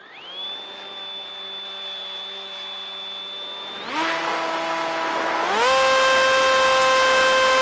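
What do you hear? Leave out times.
Bixler v1.1 RC glider's electric pusher motor and propeller, heard from a camera mounted on the plane.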